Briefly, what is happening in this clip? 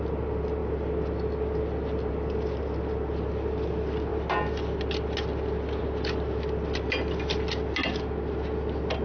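Heavy truck's diesel engine idling steadily, with scattered sharp metal clanks and rattles of hooks and rigging being handled.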